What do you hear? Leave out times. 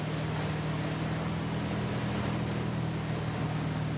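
Wakeboard tow boat's engine running steadily at speed, a low drone.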